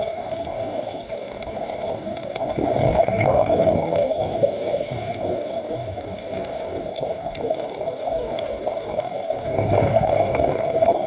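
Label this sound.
scuba bubbles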